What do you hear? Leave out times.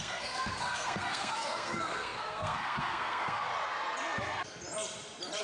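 Live basketball game sound in a gymnasium: a basketball dribbling on a hardwood court, over steady chatter and shouts from players and spectators, echoing in the hall.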